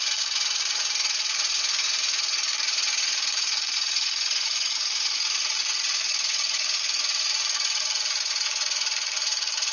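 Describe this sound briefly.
Homemade oscillating-cylinder model steam engine running fast on live steam from its copper vertical boiler: a steady hiss of exhausting steam mixed with the engine's mechanical running.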